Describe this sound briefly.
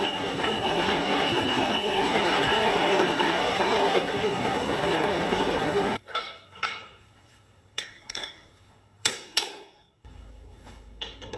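A drill press runs, drilling a small steel plate for a leveling-foot end cap, with a steady whine over the cutting noise.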